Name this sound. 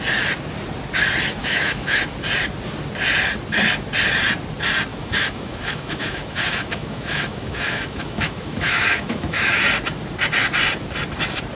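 paintbrush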